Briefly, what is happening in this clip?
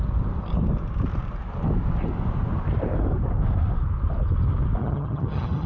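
Wind buffeting the microphone of a camera on a bicycle riding along a concrete sidewalk, with a steady low rumble from the ride.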